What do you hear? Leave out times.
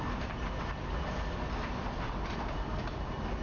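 PeruRail passenger train rolling slowly past at close range.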